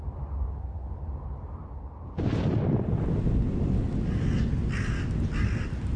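Low rumbling ambience, broken about two seconds in by a sudden loud crash that carries on as a steady, noisy roar. In the second half a bird calls three times over it.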